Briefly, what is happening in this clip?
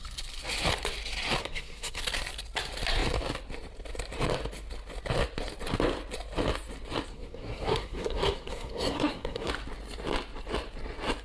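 Close-miked chewing of crushed ice: a dense, continuous run of crackling crunches, with fingers raking through the tub of crushed ice at times.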